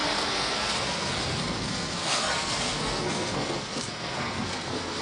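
Heavy rainstorm: a steady, loud downpour with a low rumble of thunder underneath.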